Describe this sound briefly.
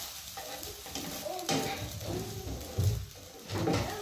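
Beaten eggs sizzling in hot oil in a nonstick frying pan while a spatula stirs and breaks them up, scrambling them.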